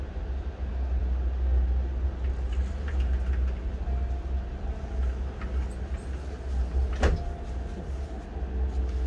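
A steady low background rumble with faint held tones, and a single sharp knock about seven seconds in.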